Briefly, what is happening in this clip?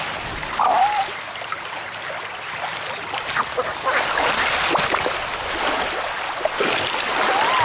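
Gentle shore water lapping and trickling.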